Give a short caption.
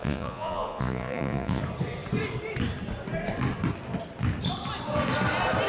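Basketball game in a gymnasium: the ball bouncing on the hardwood court, a few short high squeaks of sneakers, and players and spectators calling out indistinctly, all echoing in the large hall.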